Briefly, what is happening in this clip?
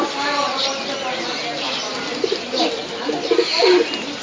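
Pigeons cooing, with small birds chirping: short high chirps repeated throughout.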